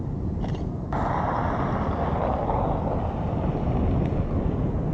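Roar of a large wedge tornado at close range: a steady low rumble, joined abruptly a little over half a second in by a louder hiss that stays.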